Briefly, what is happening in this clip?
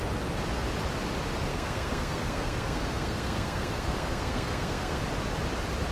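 Steady, even rushing noise that does not change.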